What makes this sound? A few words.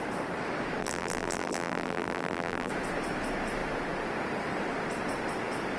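chirping animal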